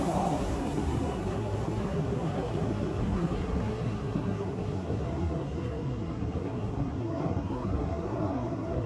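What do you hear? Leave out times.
Keikyu electric train running past.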